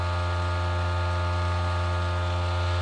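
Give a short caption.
FoodSaver vacuum sealer's pump running with a steady, a little noisy hum as it draws the air out of a bag of raw chicken.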